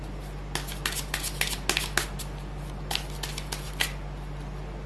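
Tarot cards shuffled by hand: a quick run of crisp flicking snaps in the first couple of seconds, then a few single snaps up to about four seconds in.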